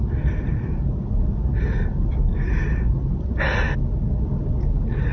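A man's short, sharp gasping intakes of breath, about five, spaced roughly a second apart, the loudest a little past the middle, the build-up of someone about to sneeze. A steady low hum lies underneath.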